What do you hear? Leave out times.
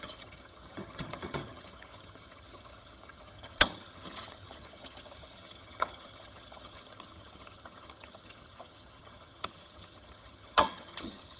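Chicken adobo simmering in its sauce in a stainless steel pan, a steady bubbling sizzle, while a plastic spoon stirs the drumsticks and now and then knocks sharply against the pan's rim.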